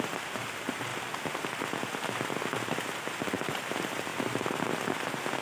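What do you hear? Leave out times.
Heavy rain pouring down on trees and undergrowth: a steady hiss of rainfall with many close drops ticking on leaves.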